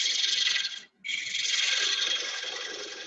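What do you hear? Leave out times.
Turning tool cutting into a spinning cherry bowl on a wood lathe, in five cuts.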